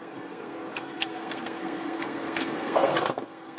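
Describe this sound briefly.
Hand screwdriver turning a longer screw through a laptop's plastic base into the hinge, with sharp clicks, over a steady fan hum.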